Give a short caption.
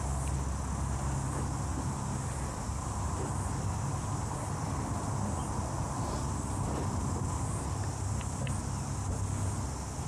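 Insects chirping steadily in a high, unbroken drone.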